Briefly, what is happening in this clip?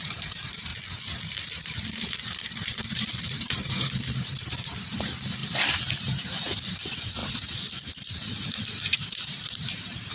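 Open wood campfire crackling, with scattered sharp pops over a steady hiss.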